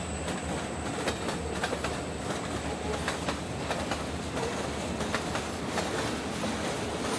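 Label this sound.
freight train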